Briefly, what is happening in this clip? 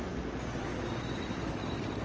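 Motorcycle riding along a road, heard from the rider's seat: the engine and road noise run steadily.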